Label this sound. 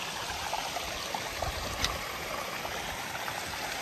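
stream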